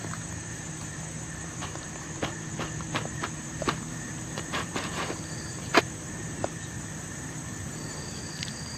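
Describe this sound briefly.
A steady, high-pitched chirring of insects in the grass.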